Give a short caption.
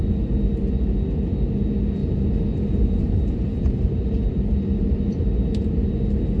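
Airbus A321neo cabin sound while taxiing: a steady engine drone with a constant low hum and a low rumble, unchanging throughout, with a few faint clicks.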